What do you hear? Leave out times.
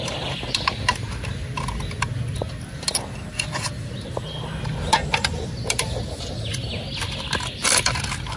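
Scattered sharp clicks and taps.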